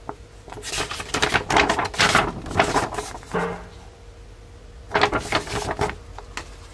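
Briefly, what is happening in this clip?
A cardboard box and its contents being handled: rubbing, scraping and paper rustling in about five short bursts, with a few sharp taps and clicks, as the box is opened and a paper sheet is lifted out.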